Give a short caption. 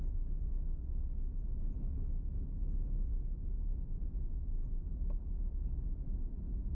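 A vehicle driving along: a steady low rumble of engine and road noise that holds even, with no change in pace.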